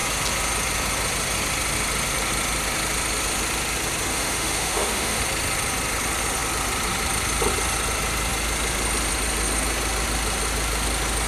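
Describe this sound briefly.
Mini Cooper S's 1.6-litre turbocharged four-cylinder engine running steadily with a constant low rumble.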